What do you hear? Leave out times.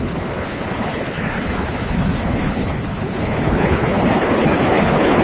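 Ocean surf breaking on a beach: a continuous rush of waves that swells and eases.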